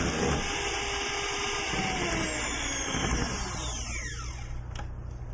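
Small electric motor of a kitchen appliance running at speed, then switched off about three and a half seconds in and winding down, its pitch falling.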